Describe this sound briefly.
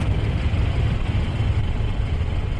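Airbus A321-211's CFM56 jet engines running as the airliner moves on the ground: a steady low rumble with a thin high whine.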